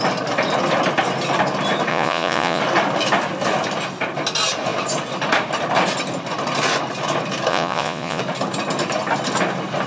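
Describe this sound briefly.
2013 Doosan DX300LC-3 excavator's diesel engine running steadily as the machine travels on its steel crawler tracks, with frequent clanking and clicking from the tracks.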